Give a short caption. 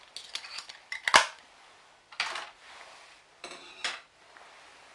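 Handling noises: a scatter of sharp clicks, clinks and short rustles as equipment is handled.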